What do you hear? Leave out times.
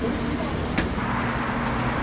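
Steady noise of street traffic.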